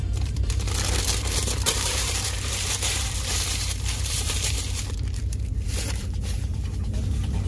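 Paper burger wrapper crinkling and rustling in irregular strokes while a bite of burger is chewed, over a steady low hum.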